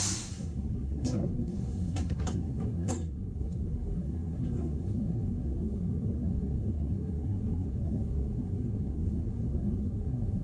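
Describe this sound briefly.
Rhaetian Railway ABe 8/12 electric multiple unit standing with a steady low hum and rumble.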